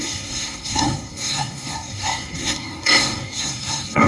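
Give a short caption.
A spatula stirring flattened rice and oats in a stainless-steel pan, with soft scraping strokes again and again.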